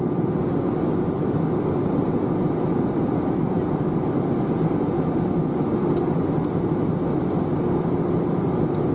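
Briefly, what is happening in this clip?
Steady cabin noise of an Airbus A320 in flight, heard from a window seat over the wing: the low, even drone of the jet engines and rushing airflow, with a faint steady tone running through it.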